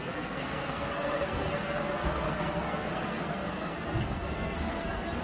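Rubber-tyred Sapporo subway 8000-series train running through a tunnel, heard from inside the car: steady running noise with a faint motor whine slowly rising in pitch. Two low thumps come near the end as the train reaches a station.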